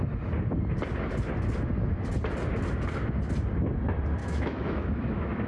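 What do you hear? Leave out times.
Fireworks display: many booms and sharp cracks in quick succession, merging into a continuous rumble.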